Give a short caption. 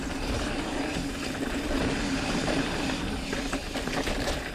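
Mountain bike riding fast down a dirt trail: tyres rolling over the ground and the bike rattling over bumps, with wind buffeting the chin-mounted helmet camera. A steady drone runs under it, with sharp clatters here and there.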